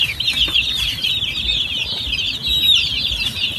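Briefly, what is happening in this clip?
A flock of young chicks peeping without a break, a dense chorus of high cheeps.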